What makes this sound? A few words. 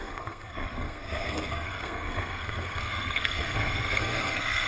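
snowboard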